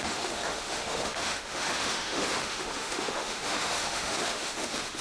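Fabric rustling and brushing as a sewn bag and its lining are pulled through a pocket opening to turn them right side out, in an irregular stream of handling noise that swells briefly about two seconds in.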